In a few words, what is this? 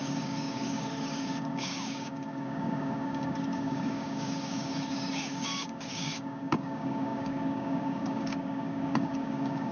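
drill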